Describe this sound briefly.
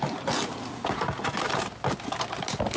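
Clear plastic shrink-wrap on a cardboard trading-card blaster box being broken open and peeled off, with irregular crinkling and crackling and sharp ticks.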